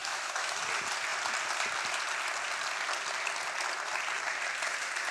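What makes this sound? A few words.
applause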